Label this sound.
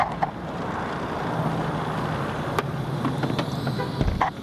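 vehicle engine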